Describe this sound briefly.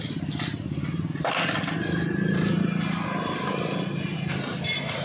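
Roller-skate and skateboard wheels rumbling over a rough cement road.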